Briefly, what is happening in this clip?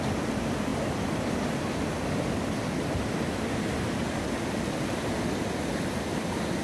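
River whitewater rapids rushing steadily over rocks.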